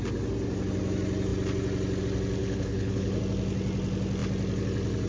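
Freshly rebuilt Hyundai Genesis Coupe four-cylinder engine idling steadily on its first run, with the serpentine belt not yet fitted.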